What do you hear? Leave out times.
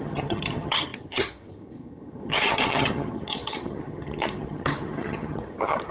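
LEGO plastic bricks and plates being handled and pressed together: scattered small clicks and snaps.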